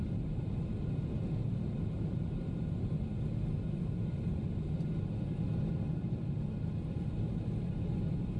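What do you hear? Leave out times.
Steady cabin noise of a Boeing 777-300ER climbing after takeoff: a low, even rumble from its GE90-115B engines at climb thrust, mixed with rushing airflow, heard from a seat beside the wing.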